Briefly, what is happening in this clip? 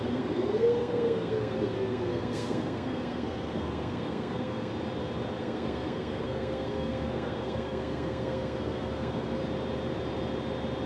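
City transit bus heard from inside the cabin, its engine and drivetrain running.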